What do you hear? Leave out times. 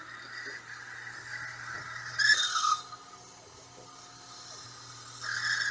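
CNC milling machine drilling holes with a 5 mm drill into a sand-cast aluminium engine casting: a steady motor hum under two spells of drill cutting noise, with short whines starting and stopping between them.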